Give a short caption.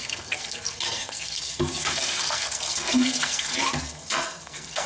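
Tap water running into a steel bowl of raw chicken pieces in a sink, splashing as the pieces are washed and rubbed by hand.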